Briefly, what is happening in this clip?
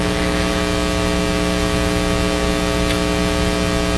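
Steady electrical mains hum with hiss in the audio system, a stack of even, unchanging tones.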